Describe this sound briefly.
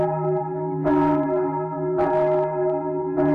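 Large church bell ringing at close range, very loud.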